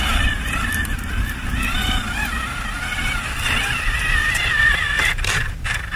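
Electric drive motors and gearboxes of a Fayee-based RC tracked truck whining as it drives over sand; the pitch wavers up and down with throttle and load. A steady low rumble runs underneath.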